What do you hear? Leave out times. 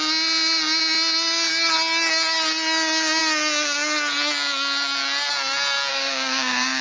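Cox model airplane glow engine running flat out at one fixed speed, a loud high-pitched buzzing whine; a dead throttle servo leaves it stuck at that single speed.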